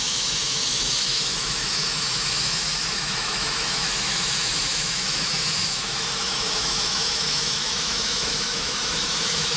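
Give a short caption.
Steam locomotive 001 180-9 moving off very slowly, with steam blowing from its open cylinder drain cocks in a steady loud hiss.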